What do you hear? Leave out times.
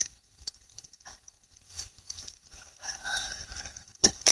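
A collapsible net fish-and-shrimp trap being shaken out and its catch handled over a styrofoam box.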